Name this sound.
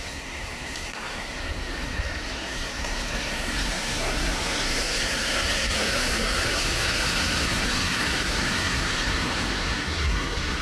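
vehicle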